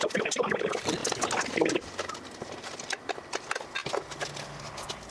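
Thin sheet-steel forge-kit panels being handled, bent with pliers and set down on a wooden plank: scattered sharp clicks and light taps of metal on wood.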